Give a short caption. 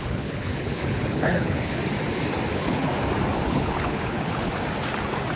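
Ocean surf washing steadily onto the beach, with wind buffeting the microphone.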